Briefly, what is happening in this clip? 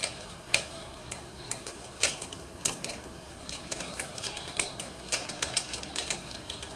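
A budgerigar pecking with its beak, making irregular sharp clicks and taps.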